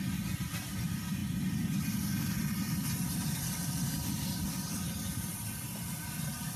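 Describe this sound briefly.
Gas burner running steadily under a tenor steelpan bowl, burning (tempering) the hammered playing surface before pre-tuning.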